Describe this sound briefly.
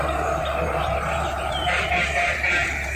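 Open-air forest ambience: small birds chirping now and then over a steady low rumble.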